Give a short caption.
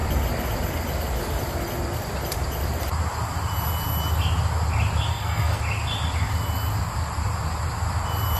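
Forest ambience: a steady high insect drone.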